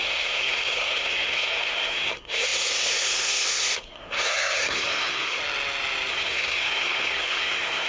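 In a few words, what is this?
power drill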